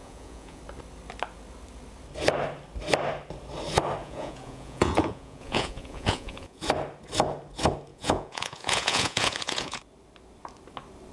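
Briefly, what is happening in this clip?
Plastic food packaging crinkling and rustling as it is handled and opened, including a meal-kit bag and a plastic sauce pouch. It comes in two busy bouts with a quieter stretch between, with light knocks mixed in.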